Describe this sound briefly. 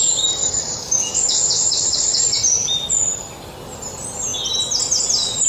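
Several birds chirping in quick, high-pitched trills that overlap one another, over a faint steady hiss.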